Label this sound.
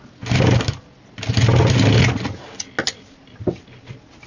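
sewing machine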